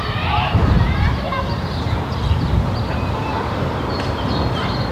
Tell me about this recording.
Recorded from the rooftop corner on a (finally) sunny hot day in Berlin. Sony PCM-100, wide angle